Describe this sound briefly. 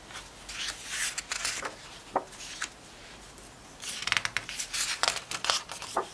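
Sheets of 6x6-inch patterned designer paper being picked up, turned over and laid back on a stack.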